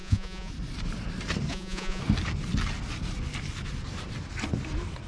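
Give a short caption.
A sponge scrubbing over and over on the side panel of a box truck, an irregular run of rubbing strokes, working off old letter glue. A steady low rumble lies underneath.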